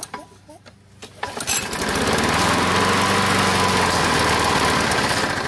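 A Craftsman walk-behind mower's small engine catches on a pull-start about one and a half seconds in and runs briefly, then fades away as it dies. It dies almost at once, probably running only on gas from the choke circuit, a sign of a carburetor problem after long storage.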